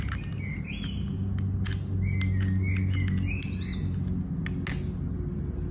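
Small birds chirping and trilling in the background, short rising and falling calls with a buzzy trill near the end. A few light clicks come from the plastic test pen being handled and set down on a pocket scale, over a low steady hum.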